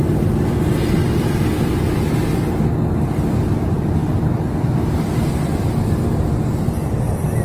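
Steady low background rumble with a faint hum, even throughout, with no distinct events.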